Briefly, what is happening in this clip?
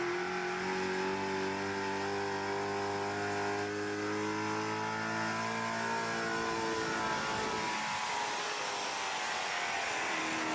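Pickup truck engine held at high revs while dragging a weight-transfer pulling sled; the pitch climbs slowly as the truck pulls.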